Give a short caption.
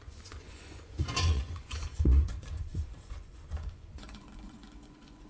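Hands handling a metal ATX power-supply casing: scattered rustles and small clicks.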